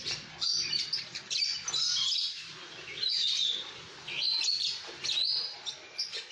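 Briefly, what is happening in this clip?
A colony of lovebirds chattering: shrill, rapid chirps and squeaks from many birds at once, coming in bursts one after another.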